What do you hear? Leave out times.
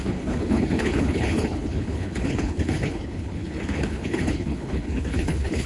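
Freight cars of a mixed freight train rolling past close by: a steady heavy rumble with repeated clicking and clatter of wheels on the rails.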